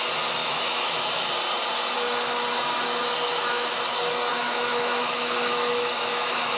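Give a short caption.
CNC router spindle running as its bit carves into a wooden board: a steady whine over a rushing noise.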